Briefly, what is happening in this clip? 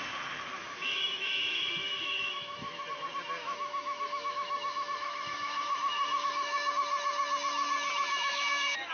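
Motorcade vehicle sirens and horns as a convoy drives up.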